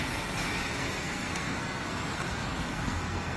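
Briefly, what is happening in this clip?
Road traffic on a wet road.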